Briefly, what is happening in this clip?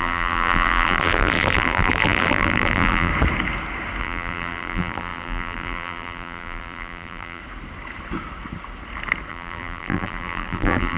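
Ocean surf and water rushing and splashing around a surf kayak's bow.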